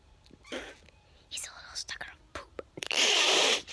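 A child's breathy, whispered vocal noises in short puffs, then a loud hissing burst of breath lasting nearly a second about three seconds in.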